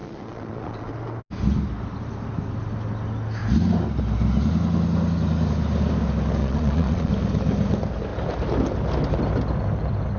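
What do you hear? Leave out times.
Pickup truck engines running, the lifted Dodge W300 custom's V8 and the Dodge Ram dually, as the trucks drive slowly over gravel, with short rises in revs now and then.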